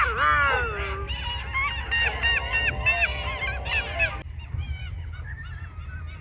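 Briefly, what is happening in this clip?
A pack of jackals calling in chorus: many overlapping high yelps and wails that each rise and fall in pitch.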